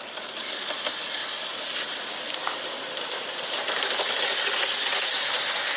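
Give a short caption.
G-scale 45-ton side-rod diesel model locomotive running on garden-railway track: a faint, hissy running sound with scattered light clicks.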